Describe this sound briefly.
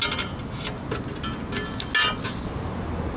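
Scattered light metallic clicks and clinks of hand work: an aluminium adapter plate being set against the back of an engine block and its bolts started by hand.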